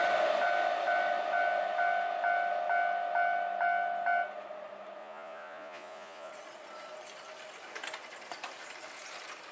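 Japanese railway level-crossing warning bell ringing a two-tone ding about twice a second while the noise of a Keihin-Tōhoku line commuter train dies away. The bell stops suddenly about four and a half seconds in, the sign that the train has cleared and the crossing is opening.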